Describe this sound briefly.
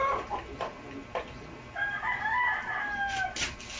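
Animal calls.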